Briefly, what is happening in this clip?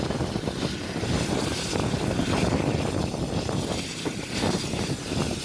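A steam-hauled passenger train running along the track, heard from an open coach window: the wheels clack and knock over the rail joints against a steady rush of wind and running noise.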